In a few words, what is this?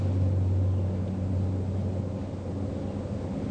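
engine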